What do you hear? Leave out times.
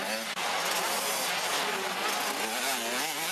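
Several 85 cc two-stroke motocross bikes racing, their engines revving up and down in pitch, one over another.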